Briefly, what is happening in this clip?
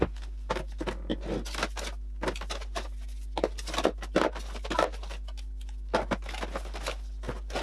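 Plastic bottles, tubes and spray cans of hair products handled and set down in a drawer: irregular clicks, knocks and short rustles, in quick runs with brief pauses.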